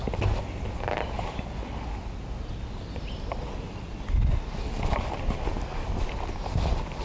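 Sparse, irregular footsteps on wet stone paving: light scuffs and clicks with a couple of soft low thuds. A brief rustle comes right at the start.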